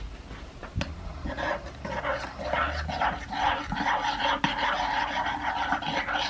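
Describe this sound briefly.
Metal teaspoon stirring inside a ceramic mug.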